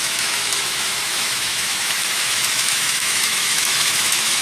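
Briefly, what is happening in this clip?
Bachmann N-scale model trains running on Kato track.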